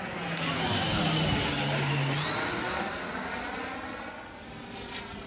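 Electric ducted fan (Schübeler DS-94-DIA HST) of a large RC Cougar jet model whining as the model flies past, loudest about a second in, then fading and building again near the end. Its high whine climbs in pitch about two seconds in.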